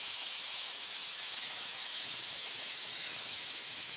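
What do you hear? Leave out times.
Automatic drop-in anchor assembly machine at work.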